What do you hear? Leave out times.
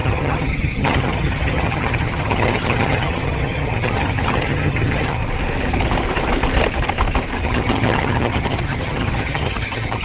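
Wind buffeting the microphone over a rough rolling rumble, with scattered clicks and rattles from a mountain bike riding a dirt trail.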